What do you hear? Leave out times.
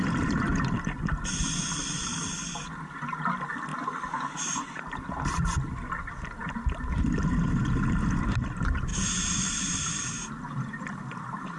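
Scuba diver breathing through a regulator underwater.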